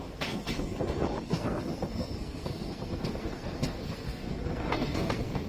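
Passenger train running along the track, heard from on board: a steady rumble of the coach with sharp clicks now and then as the wheels run over the rails.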